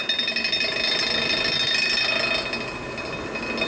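A click as the toggle switch is flipped, then a homemade stir plate's PC cooling fan running with a steady whir and a high whine. There is a fast rattling over the first second or so as it comes up to speed.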